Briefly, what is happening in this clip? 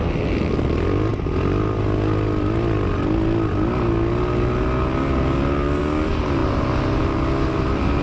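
Honda XR100's air-cooled four-stroke single-cylinder engine, heard from on board, running hard. Its pitch rises and falls again and again as the rider opens the throttle on the straights and backs off for the corners.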